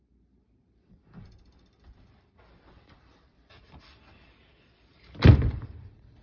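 Light clicks and rattles of a wooden cabinet door being handled in a camper's wood-panelled interior, then near the end the door bangs shut once, loudly, with a short ringing decay.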